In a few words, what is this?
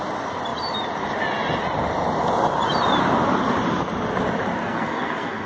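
gull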